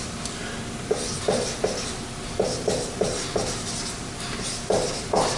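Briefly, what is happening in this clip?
Dry-erase marker on a whiteboard: a faint string of short, irregular squeaks and taps as words are written by hand.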